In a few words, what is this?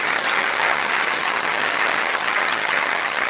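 applause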